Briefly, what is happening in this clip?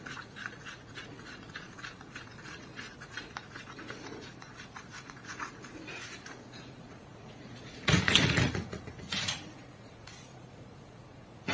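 Plastic parts of an LED ceiling light being handled and fitted together: quick small clicks and scrapes as a white plastic spacer is worked into the acrylic frame.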